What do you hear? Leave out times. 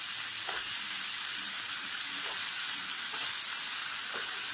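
Teriyaki-glazed pork ribs sizzling steadily on a hot electric grill plate.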